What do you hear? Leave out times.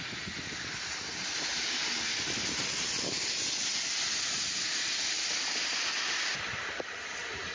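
Cars passing on a wet, slushy road: tyre hiss that swells and fades several times, with a few scattered clicks.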